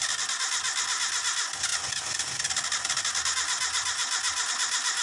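Starter motor cranking a long-dormant carburetted car engine on jump-connected batteries, with a fast, even pulsing beat, stopping suddenly near the end.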